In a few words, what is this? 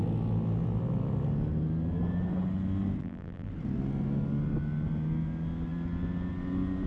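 scooter engine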